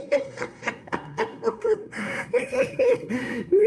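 A man laughing hard in rapid, repeated bursts, several a second, ending in a longer drawn-out laugh.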